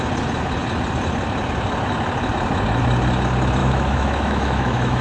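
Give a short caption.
Fire engine's diesel idling steadily.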